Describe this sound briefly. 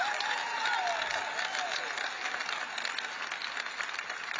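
Audience applauding and cheering.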